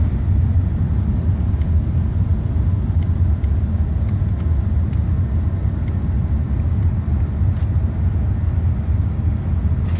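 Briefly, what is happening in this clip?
Steady low rumble of engine and airflow noise inside the cabin of an Airbus A380 on approach, with a few faint ticks.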